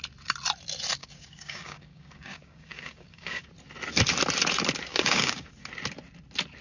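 Foil-lined potato chip bag crinkling and rustling as a hand digs in among the ridged chips, in irregular bouts, loudest and longest about three and a half to five and a half seconds in.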